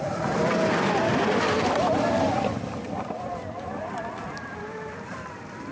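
Fat-tire bicycle passing close through snow: the tyre noise swells about half a second in, then fades as the bike rides away, with a wavering hum under it.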